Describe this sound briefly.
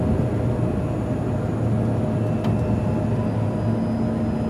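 Cockpit noise of a Pilatus PC-12's single PT6A turboprop engine and propeller running at high power.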